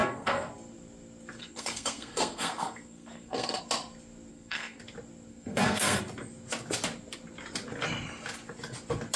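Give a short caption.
Small chainsaw parts and their packaging being handled on a workbench.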